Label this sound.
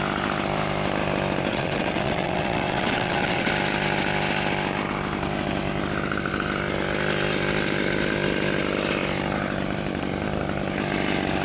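chainsaw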